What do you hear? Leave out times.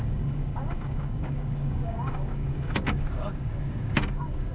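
The engine of a snow plow machine running steadily as it pushes slushy snow, heard from inside the cab as a heavy low rumble. Scattered sharp clicks and knocks sound over it.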